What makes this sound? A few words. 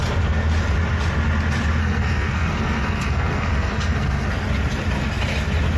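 rebar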